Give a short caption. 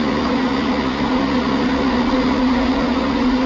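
Diesel engine of a CrossCountry Class 170 Turbostar unit running at a steady note.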